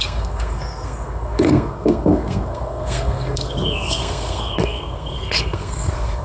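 A few scattered footsteps and knocks, and a bird chirping twice with a short wavering call about four seconds in, over a low steady rumble.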